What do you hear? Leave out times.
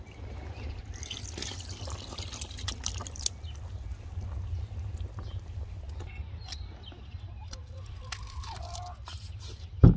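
Chickens clucking in the background over scattered clicks and knocks from hand food preparation: a knife working on onions and dishes being handled.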